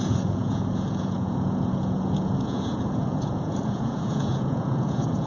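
Steady low background noise with a faint hum, and a few faint ticks and rustles as leather cord is pulled and worked tight into a knot by hand.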